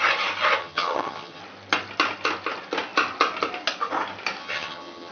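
Perforated steel spoon stirring thick masala in a metal kadai, scraping the pan at first, then clinking sharply against its sides about four times a second from about two seconds in.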